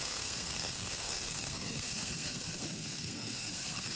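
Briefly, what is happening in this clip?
Steam hissing steadily from a miniature live-steam locomotive.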